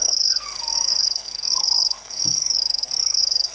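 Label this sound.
insect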